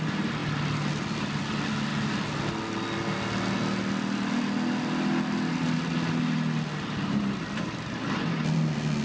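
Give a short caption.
BMW 325ti Compact's 2.5-litre straight-six engine running under load, heard from inside the cabin over a steady hiss of road noise.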